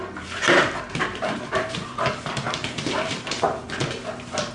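Standard poodle puppies playing on a hard floor: a run of short clicks, scuffles and knocks, with one louder knock just under a second in.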